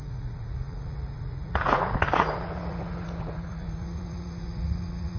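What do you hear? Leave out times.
Electric motor and propeller of a 1/8-scale Blériot XI model airplane running up at low throttle. A steady high-pitched whine sounds over a low propeller hum that rises slowly in pitch.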